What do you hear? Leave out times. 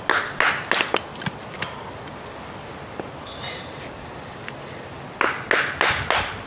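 A green wood baton knocks sharply on the spine of a Casström No. 10 Swedish Forest Knife, batoning wood on a stump.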